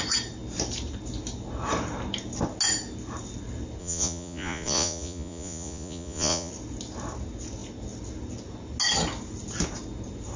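A fork clinking and scraping against a mixing bowl as it stirs a ground-turkey meatloaf mixture, in irregular taps with a few sharper clinks.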